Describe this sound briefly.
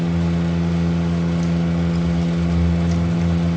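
A steady mechanical hum with several fixed pitches under a low drone, unchanging throughout, with a few faint clicks from eating off plastic food containers with a fork.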